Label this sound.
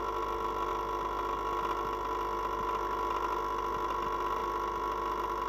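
espresso machine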